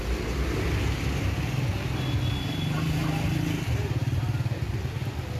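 Auto-rickshaw engine running as the three-wheeler moves past close by on a rain-wet street, over a steady hiss of rain and wet road.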